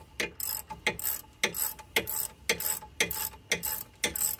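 Hand ratchet wrench backing out a brake caliper's top mounting bolt, the pawl clicking in short bursts about twice a second as the handle is swung back and forth.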